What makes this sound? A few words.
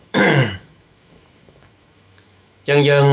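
throat clearing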